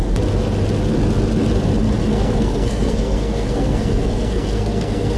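A car driving on a rain-wet road, heard from inside the cabin: a steady rumble of engine and tyre noise.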